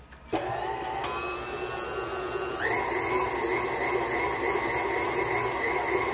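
KitchenAid Artisan stand mixer switched on about half a second in and running with a steady motor whine. It steps up to a higher speed about two and a half seconds in, its flat beater mixing flour into cookie dough.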